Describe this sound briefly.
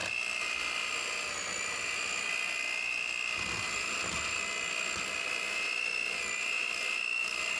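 Electric hand mixer running steadily, its beaters shredding boiled chicken breasts in a bowl: a high motor whine whose pitch wavers slightly, with a few faint knocks.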